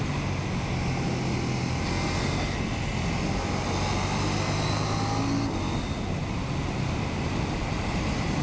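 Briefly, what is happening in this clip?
KTM 790 Duke's parallel-twin engine running under way. Its note rises and falls several times as the rider accelerates out of bends and backs off.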